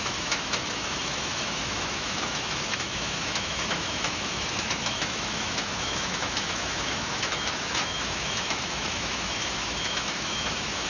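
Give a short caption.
Hail mixed with heavy rain falling in a steady hiss.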